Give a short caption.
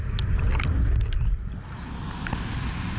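Rushing stream water heard through a GoPro held underwater: a muffled deep rumble with a few sharp clicks and knocks.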